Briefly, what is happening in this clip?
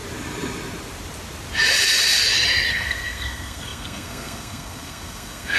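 A woman breathing deeply and audibly while holding a kneeling yoga backbend.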